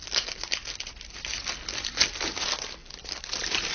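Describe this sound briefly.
Foil wrappers of Topps baseball jumbo card packs crinkling in the hands and tearing as a pack is ripped open, in irregular crackles that come and go.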